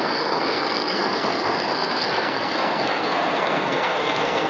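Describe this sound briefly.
Loud, continuous jet noise from a J-20 fighter's twin jet engines during a low display pass, the sound slowly sweeping in pitch as the aircraft moves.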